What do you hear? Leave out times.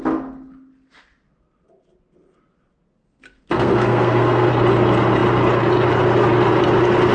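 A few light clicks and knocks from handling the drill press chuck.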